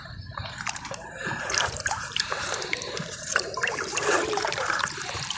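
Shallow lake water splashing and trickling close by in small, irregular splashes that grow busier from about one and a half seconds in.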